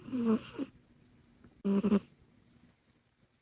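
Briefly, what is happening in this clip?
A sleeping cat snoring: three short snores.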